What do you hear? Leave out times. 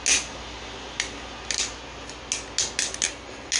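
Metal balisong trainer (a Nautilus clone) being flipped: its handles clack against each other in irregular runs of sharp clicks.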